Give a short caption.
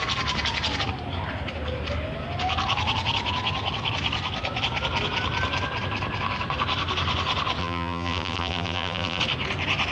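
Toothbrush scrubbing teeth: a rapid, scratchy brushing that comes and goes in spells.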